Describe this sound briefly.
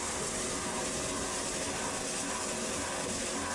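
Steam locomotive letting off steam from its cylinder drain cocks.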